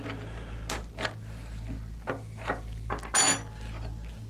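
Steel combination wrenches clicking and tapping against a suppressor's mount as it is worked loose, several separate light clinks. About three and a half seconds in, one wrench is set down on the wooden bench with a louder, briefly ringing clank.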